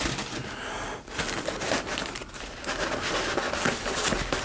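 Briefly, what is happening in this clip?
Plastic packaging crinkling and rustling in irregular bursts as a small box is pulled out of a black plastic mailer bag and its white wrapping is handled.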